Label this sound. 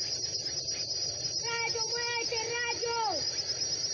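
cow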